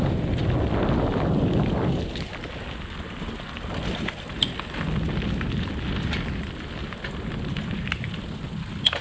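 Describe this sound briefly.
A mountain bike riding fast along a dirt singletrack: a heavy low rumble of wind on the camera's microphone and the tyres on the trail, swelling and easing several times, with scattered clicks and rattles from the bike going over bumps.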